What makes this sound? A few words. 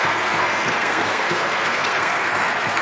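audience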